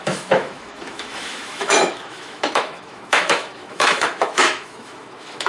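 Irregular sharp clicks and knocks of things being handled at a kitchen counter, including a single-serve pod coffee maker being opened and worked by hand, about a dozen in quick succession.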